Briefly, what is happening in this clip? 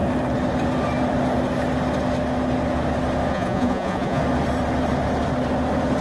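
Sumitomo HA60C asphalt paver working as it lays asphalt: a loud, steady engine and machinery drone with a constant hum, unchanged throughout.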